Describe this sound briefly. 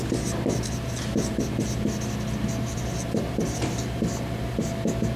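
Dry-erase marker writing on a whiteboard: faint, short strokes and taps as words are written, over a steady low hum.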